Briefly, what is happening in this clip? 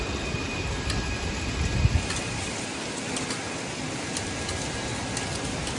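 City street ambience.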